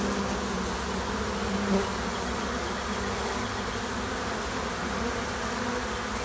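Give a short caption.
Honeybees buzzing in a steady hum as many of them stream out of their nest, a colony being driven to abscond by a repellent spray.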